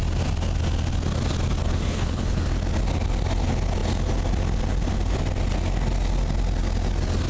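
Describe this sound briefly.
Small propeller aircraft's engine and propeller running steadily, heard from inside the cabin as a loud, constant low hum.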